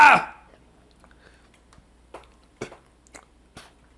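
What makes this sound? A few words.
cough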